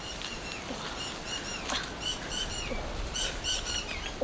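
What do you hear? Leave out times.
Small birds chirping: quick runs of short, high chirps that go on throughout.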